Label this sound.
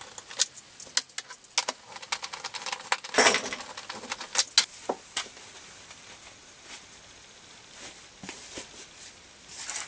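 power drill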